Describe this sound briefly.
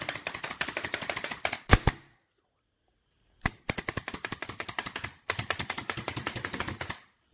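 Pneumatic nail gun firing rapid runs of nails into a plywood subwoofer cabinet panel, in several volleys separated by short pauses.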